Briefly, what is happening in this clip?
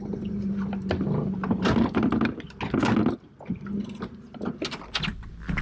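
Knocks, thuds and clatter of gear being handled on a boat deck, over a low steady hum.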